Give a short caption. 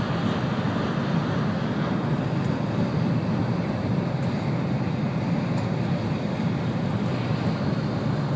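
Steady interior running noise of an N700-series Shinkansen at high speed: a constant low rumble with no breaks.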